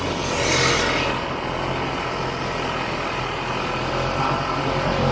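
Vintage 1967 Ski-Doo Olympic snowmobile's two-stroke engine running steadily while riding slowly over fresh snow, getting a little louder near the end.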